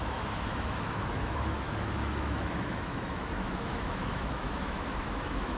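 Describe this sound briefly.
Steady city road traffic on wet asphalt: a continuous mix of tyre hiss and engine rumble, with no single vehicle standing out.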